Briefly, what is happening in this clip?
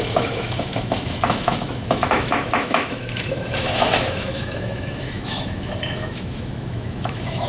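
Dry cereal poured from a box rattling into a glass jar, with scattered clinks and knocks of glass on a lab bench as the jar and a salt canister are handled.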